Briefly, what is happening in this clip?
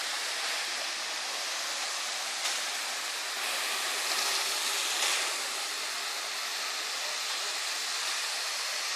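Steady rushing water noise on a flooded street, swelling now and then with the splash of motorbikes and cars ploughing through the floodwater.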